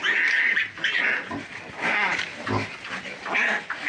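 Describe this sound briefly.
Newborn Duroc × Landrace crossbred piglet squealing loudly and repeatedly in distress while it is restrained and handled for processing. The squeals come one after another with short breaks.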